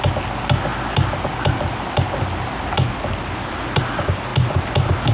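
Light, evenly spaced ticking, about two short ticks a second.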